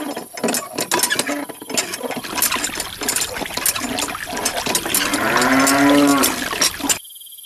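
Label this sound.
cow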